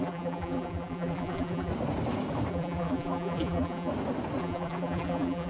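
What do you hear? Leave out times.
Diesel-hauled container freight train passing close by at speed.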